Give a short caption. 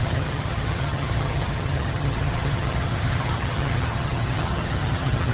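Propeller wash churning behind a car ferry pulling away from its slip: a steady rush of water over a constant low rumble, swelling a little now and then.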